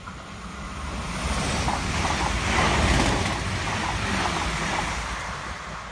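Irish Rail ICR (22000 Class InterCity Railcar) diesel multiple unit running through the station. Its rumble and wheel-on-rail noise build over about three seconds, are loudest as it passes close by, then fade as it runs away.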